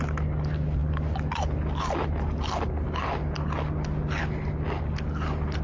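A person chewing and biting crunchy food close to the microphone, with irregular crunches and crackles, the loudest about one and a half seconds in.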